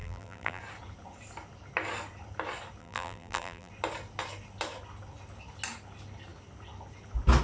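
A spoon tapping and scraping chopped green onions off a plastic cutting board into a stainless steel cooking pot, a short sharp knock every half second to a second. Near the end comes a louder, heavier clunk as the spoon is set down in the pot.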